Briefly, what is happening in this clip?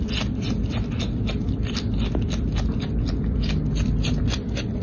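A skunk crunching and chewing a celery stalk.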